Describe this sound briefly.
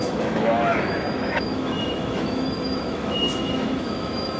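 Freight train of covered hopper cars rolling past at close range.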